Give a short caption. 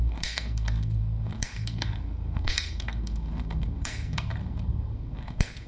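Diagonal side cutters snipping off the excess component leads on a freshly soldered LED chaser circuit board, each cut a sharp click. About two dozen snips come one at a time at irregular intervals, with faint handling noise between them.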